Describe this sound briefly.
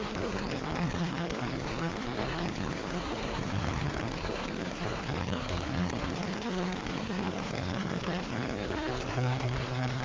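Radio-controlled model plane's motor and propeller droning steadily, heard from a camera on board in flight, under a loud rush of wind noise.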